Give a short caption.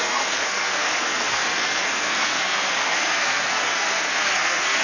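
Loud, steady rush of fast-flowing floodwater pouring down a street, mixed with heavy rain.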